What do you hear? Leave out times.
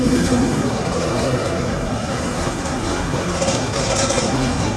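Double-decker bus engine running under way, heard from inside the passenger saloon. Its pitch steps up and down several times, with light rattling from loose interior parts. The gearbox is running in limp mode without kickdown.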